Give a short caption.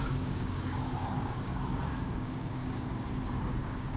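Steady street background noise: a low rumble with a steady hum and a soft high hiss.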